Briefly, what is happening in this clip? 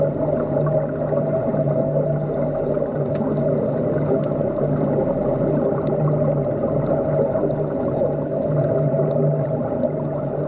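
Steady mechanical hum heard underwater, with a low drone and a higher tone held at constant pitch over a muffled watery hiss.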